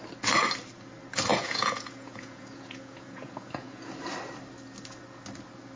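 Sounds of eating with a metal fork from a ceramic plate: two sharp clicks about a second apart near the start, then soft chewing and small faint clicks as the fork spears a forkful of soft fries.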